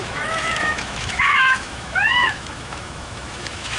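Children in the background making animal noises: three short, high, pitched cries in the first half, the middle one loudest and the last one rising and then falling.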